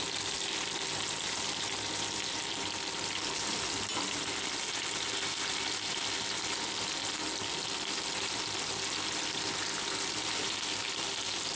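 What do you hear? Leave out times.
Masala-marinated chicken pieces frying in hot oil in a pan: a steady sizzle and crackle.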